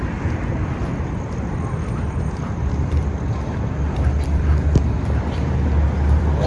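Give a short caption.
City street traffic.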